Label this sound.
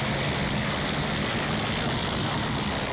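quad engine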